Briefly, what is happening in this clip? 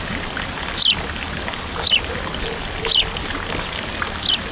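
A wild animal calling from the wetland.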